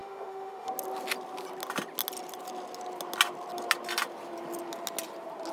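Small wood fire of burning wooden chopsticks crackling with irregular sharp pops inside a homemade steel charcoal-canister stove. Split kindling sticks knock and clatter as they are laid into the fire opening in the second half. A faint steady tone runs underneath.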